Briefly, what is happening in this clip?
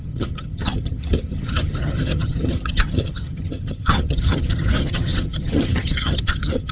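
Close-miked eating: a person biting, crunching and chewing food.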